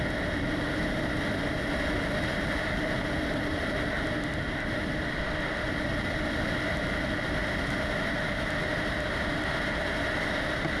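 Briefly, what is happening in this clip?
Longboard wheels rolling fast over asphalt on a downhill run, a steady roar with wind rushing over the microphone.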